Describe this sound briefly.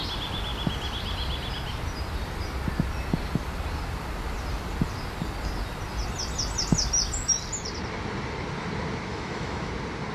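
Outdoor birdsong: several birds calling with short chirps and trills over a steady low background rumble.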